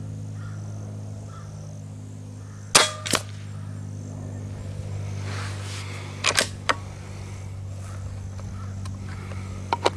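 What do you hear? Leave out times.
Hatsan Flash Pup .22 PCP air rifle firing.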